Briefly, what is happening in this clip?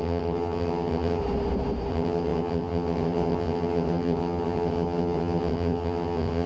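Tokyo Metro 10000 series subway train running through a tunnel, heard from inside the car.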